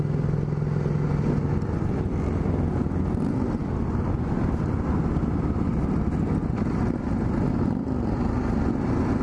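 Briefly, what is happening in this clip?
Yamaha XT660Z Ténéré's single-cylinder four-stroke engine running under way, its note dropping and rising a few times as the rider changes speed, with road and wind noise.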